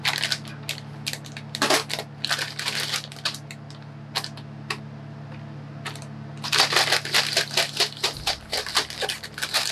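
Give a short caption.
Plastic snack bag crinkling and tearing as it is opened and handled, in irregular bursts of crackle, over a low steady hum.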